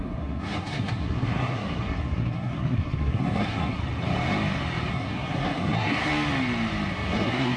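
Motorcycle engine running, revved up and back down twice near the end.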